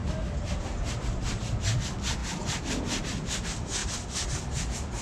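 Rhythmic scraping, about five short rasping strokes a second, starting about a second in and dying away near the end, over a low steady background rumble.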